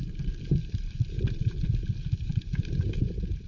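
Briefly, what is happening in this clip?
Underwater ambience picked up by a camera in a waterproof housing: a muffled, low rumble of moving water with a dense, irregular crackle of clicks throughout.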